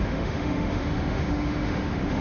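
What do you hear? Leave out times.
Steady low rumble of outdoor city background noise, even and unbroken.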